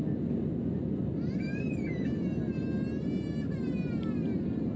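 Steady cabin rumble inside an Airbus A319 climbing after takeoff: engine and airflow noise heard from a seat over the wing. About one and a half seconds in, a higher pitched sound that rises and falls joins it for about three seconds.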